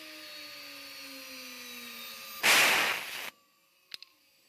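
STG6090 mini CNC router's spindle whining as it engraves a board, its pitch slowly falling. About three seconds in, a loud rushing burst of under a second, then the sound drops away suddenly to a faint hum with a single click.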